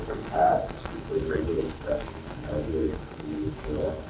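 A student's voice asking a question from the audience, faint and distant, picked up off the lecturer's microphone in a lecture hall.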